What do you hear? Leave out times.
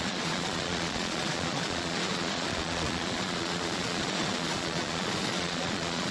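A small rocky stream running with a steady, even rush of water.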